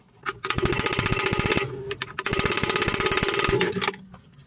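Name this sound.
ball bearing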